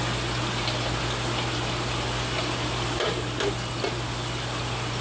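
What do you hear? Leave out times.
Aquarium fish-room hum with a faint wash of moving water, broken by a few sharp knocks and clicks as hang-on breeder boxes and fry-moving gear are handled.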